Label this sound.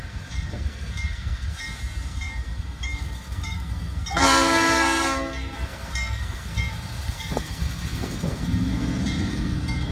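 train horn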